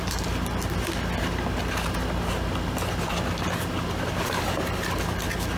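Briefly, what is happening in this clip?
Cardboard camera packaging handled by hand: scattered light clicks and short rustles as items are lifted out of the box.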